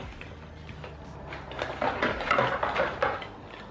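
Wrapped globe bulbs of a vanity light strip rustling in their packaging and clinking together as they are lifted out of a cardboard box. The clicks bunch up and are loudest in the second half.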